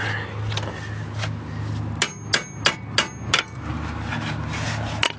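Hammer blows on a rusted brake disc and hub: five quick metallic strikes with a ringing tone, about three a second, then one more a couple of seconds later. The car's brakes have rusted and seized, and the blows are to knock the rust loose.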